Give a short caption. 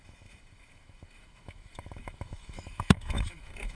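Water washing and splashing along a small sailing dinghy's hull under sail, with scattered clicks and knocks from the boat's rigging and fittings.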